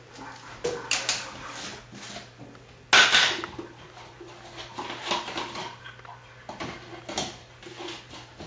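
Kitchen handling noises: irregular clinks, taps and clatter of bottles and containers being moved on a countertop, with one louder, rushing burst lasting about half a second about three seconds in.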